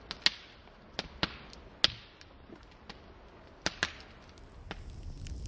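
Open wood campfire crackling, with sharp pops scattered through it, the loudest about half a second and one and a half seconds in. A low rumble rises near the end.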